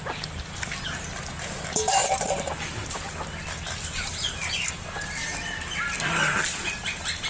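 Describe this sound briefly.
Puppies eating rice off a steel plate: faint chewing and small clicks.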